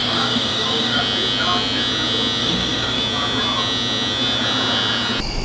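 Electric razor buzzing steadily at a fairly low level.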